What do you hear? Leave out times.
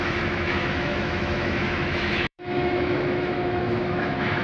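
Steady factory machinery noise.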